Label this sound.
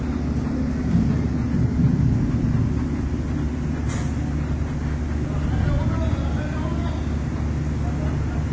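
machinery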